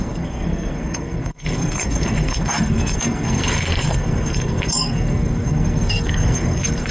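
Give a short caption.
Irregular metallic clicks and clinks.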